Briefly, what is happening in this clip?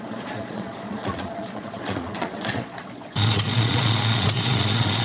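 Hotpoint dishwasher filling with water.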